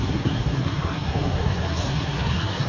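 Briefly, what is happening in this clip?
A large bus engine idling close by, a steady low rumble, with people's voices mixed in around it.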